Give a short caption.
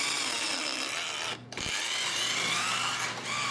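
Small electric motor and gears of a toy radio-controlled Lamborghini whining as it drives and drifts, the pitch rising and falling with the throttle.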